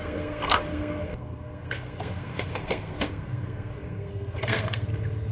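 Panasonic AU-65H MII video tape recorder's tape transport unloading and ejecting a cassette: a sharp mechanical click about half a second in, a few lighter clicks, then a cluster of clicks about four and a half seconds in as the cassette comes out, over a low steady hum.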